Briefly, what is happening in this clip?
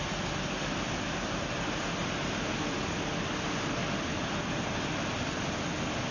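Mercedes-Benz Arocs street sweeper truck at work.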